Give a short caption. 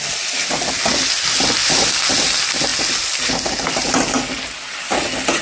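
Chopped onions and tomatoes sizzling in a steel kadai over a gas flame, stirred with a steel ladle that scrapes and clicks against the pan again and again.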